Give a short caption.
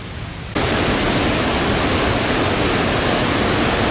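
Roar of Victoria Falls.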